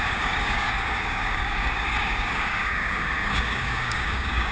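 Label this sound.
bicycle ride noise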